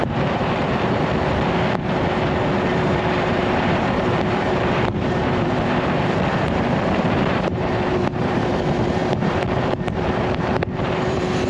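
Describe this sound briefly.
Yamaha R1 inline-four sport-bike engine running at a steady pitch under way, with wind rushing over the microphone.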